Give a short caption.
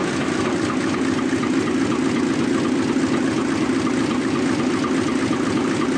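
Mirrlees Blackstone medium-speed diesel engine running steadily at an even speed, a loud continuous mechanical clatter with no change in pace.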